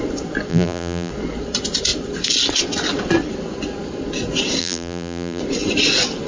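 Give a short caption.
Kitchen knife paring the skin off raw potatoes by hand: faint, irregular scraping strokes, with a couple of soft knocks in between.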